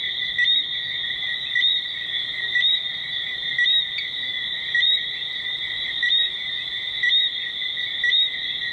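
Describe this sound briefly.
Insects trilling in a steady, high-pitched chorus.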